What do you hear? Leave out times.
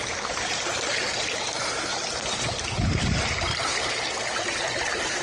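Fountain water running and trickling steadily.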